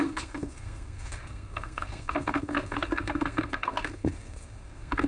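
Lead sinkers of a cast net clattering and clicking against concrete as the net is shaken out and gathered up, with a quick run of rattling clicks about halfway through.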